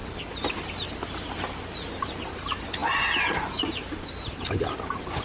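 Chickens clucking, short calls scattered throughout with a louder run of calls about three seconds in.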